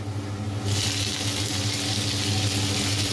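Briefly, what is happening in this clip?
Minced garlic sizzling in oil in a nonstick wok while it is stirred, with scattered scrapes and taps of the utensil against the pan.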